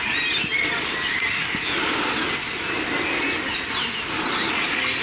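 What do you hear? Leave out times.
Small birds chirping and singing in many short, quick calls over a steady outdoor hiss.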